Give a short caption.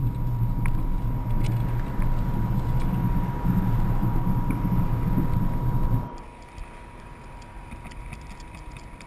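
Car engine idling.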